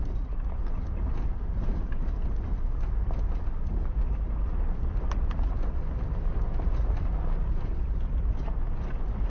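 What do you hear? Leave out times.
Four-wheel-drive vehicle driving on a gravel dirt road: a steady low rumble of engine and tyres, with scattered crackles of gravel and small rattles throughout.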